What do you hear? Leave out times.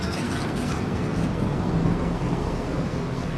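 2009 Kawasaki ZRX1200 DAEG's inline-four idling steadily through a MotoGear.JP aftermarket muffler.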